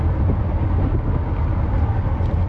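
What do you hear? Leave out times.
Loud, steady low rumble of a boat at sea, with no clear change or break.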